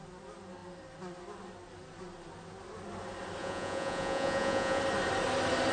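A low buzzing drone that fades in from faint and grows steadily louder, the lead-in to the series' theme.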